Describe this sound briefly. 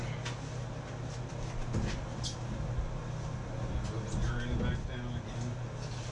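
Scattered knocks, bumps and short scrapes as a bathtub is pushed and settled down into a mortar bed, over a steady low hum.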